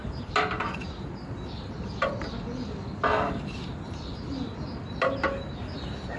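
Metal fire tongs clinking against a steel wood stove while hot coals are picked from its firebox: four sharp metallic knocks a second or so apart, one followed by a short scrape.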